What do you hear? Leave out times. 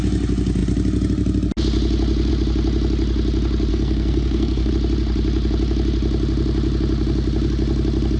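Ducati Monster 1200S's 1198 cc L-twin engine running at a steady idle through an SC Project slip-on exhaust.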